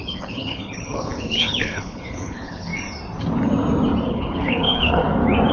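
Woodland songbirds singing and calling: short chirps and brief whistled phrases. About halfway through, a louder low rushing noise comes in under them.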